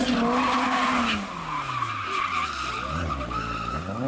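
Rally car engine held at high revs, then the revs sink away from about a second in and climb steeply again near the end as the car accelerates, with a steady rough noise of tyres on tarmac underneath.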